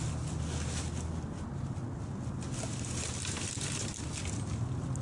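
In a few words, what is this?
branches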